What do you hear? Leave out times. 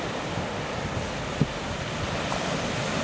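Sea surf breaking against a black volcanic rock shore in a steady wash, with sea wind.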